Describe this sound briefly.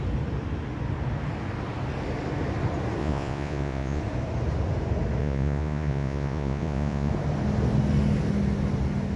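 Road traffic: a continuous rumble of cars passing on a multi-lane road.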